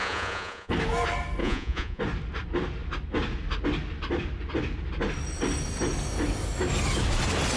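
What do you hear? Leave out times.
Tractor engine running steadily, broken by several abrupt cuts.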